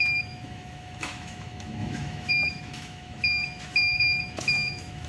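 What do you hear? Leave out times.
HMI touchscreen panel giving short, high confirmation beeps as its buttons are tapped.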